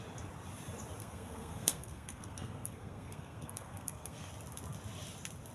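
Small wood cooking fire crackling with scattered sharp pops, the loudest about one and a half seconds in, over a low steady hiss as it is blown up from smoke into flame.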